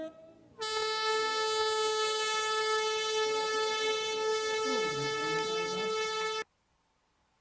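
A handheld canned air horn sounding one long, steady blast of about six seconds, signalling the start of a cycling race. The blast begins about half a second in and cuts off suddenly.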